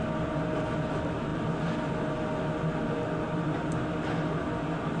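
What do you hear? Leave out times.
Steady mechanical drone with a constant low hum, from a restaurant kitchen's fans and lit gas range burners.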